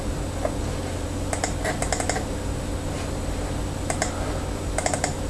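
Scattered clicks of computer input, single and in quick groups of two or three, over a low steady background hum.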